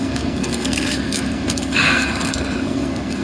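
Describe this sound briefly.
Steady hum inside an idling car's cabin.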